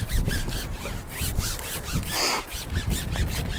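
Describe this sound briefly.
Wind buffeting the microphone.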